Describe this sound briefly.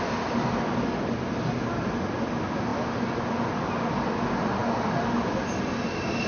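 JR Central 700 series Shinkansen trainset rolling slowly past as it pulls into the station: the running gear rumbles with a steady low hum.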